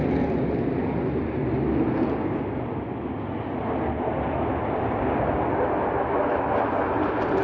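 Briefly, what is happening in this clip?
Navy jet fighters flying past overhead in formation, a continuous jet-engine roar.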